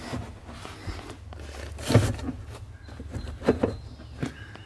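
A few knocks and clunks from an aftermarket racing seat and its metal bracket being set down onto the car's floor mounts, the loudest about two seconds in, over a low steady rumble.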